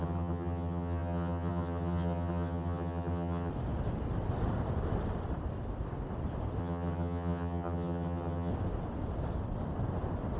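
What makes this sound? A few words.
car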